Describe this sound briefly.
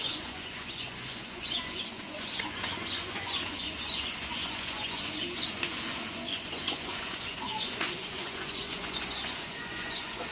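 Hands working flour and water into bread dough in a large aluminium bowl: soft rubbing and squelching. Small birds chirp throughout.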